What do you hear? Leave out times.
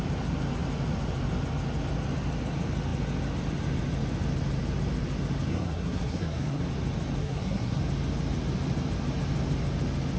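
Steady engine drone of a small aircraft, heard from on board, with a constant low hum that does not change.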